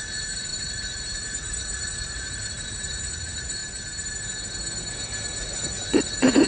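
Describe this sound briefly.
Altar bell ringing steadily and without a break while the consecrated host is elevated, signalling the consecration. It starts and stops abruptly.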